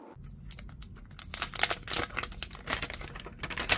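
Packaging crinkling and crackling in quick, irregular crackles as a smartphone is lifted out of its box and handled, starting about half a second in.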